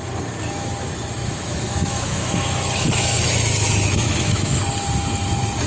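Diesel-electric locomotive hauling a container freight train, its engine a steady low drone as it approaches, growing louder about three to four seconds in.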